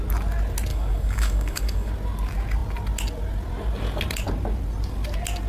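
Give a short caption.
Metal spoon mixing chopped panipuri stuffing in a steel bowl, soft close handling sounds broken by a few sharp clinks of the spoon against the steel.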